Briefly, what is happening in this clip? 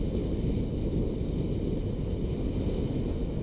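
Wind buffeting the microphone of a rider coasting fast downhill: a loud, steady, low rush with no break.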